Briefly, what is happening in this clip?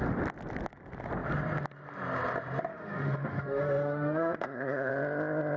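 Rally cars passing flat out on a wet tarmac stage. First comes the hiss of tyres on the wet road over an engine.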